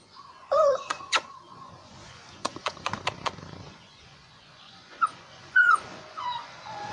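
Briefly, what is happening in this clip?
A young puppy giving a few short whimpering yelps.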